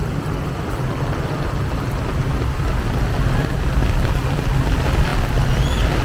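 Vehicle engines running in street traffic, a low steady drone, with heavy rain falling.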